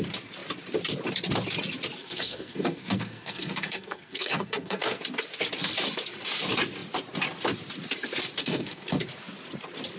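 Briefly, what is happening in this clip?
Wind buffeting the microphone over a low rumble, with irregular slaps and splashes of choppy water against a small boat's hull.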